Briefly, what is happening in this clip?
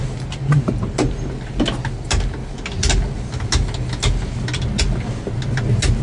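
Clicks and knocks of a Kubota tractor's cab controls being worked by hand, the joystick and levers beside the seat, many separate clicks in a row.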